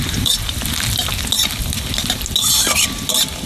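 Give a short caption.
A metal spatula scraping and clinking irregularly against a metal kadai while stirring cumin seeds, a bay leaf and dried red chillies that sizzle in hot oil.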